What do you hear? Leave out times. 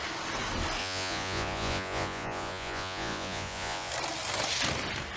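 Roco HO-scale ICE model train running fast along the track, heard through a small camera riding on its roof: a loud rushing noise of wheels and motor that swells and eases several times.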